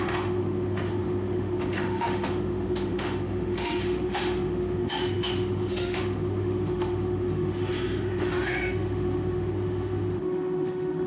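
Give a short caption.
Air fryer touch panel beeps.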